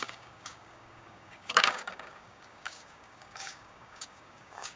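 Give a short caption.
Irregular crinkles, rustles and light clicks of plastic packaging and a hard-plastic Nerf Rival magazine being handled.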